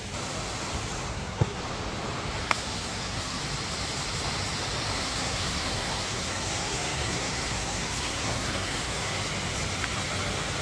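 Steady rush of flowing water, with two sharp clicks about one and a half and two and a half seconds in.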